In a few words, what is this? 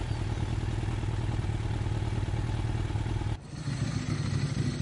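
motorcycle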